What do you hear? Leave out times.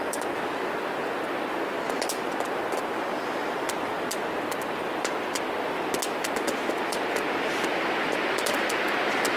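Small wood campfire crackling.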